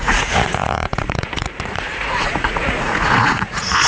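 Voices of people in a crowd, with a quick run of sharp crackles and clicks about a second in.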